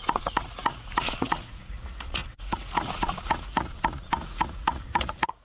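Rapid, steady chopping with a knife on a wooden board, about six even strokes a second, as food is minced.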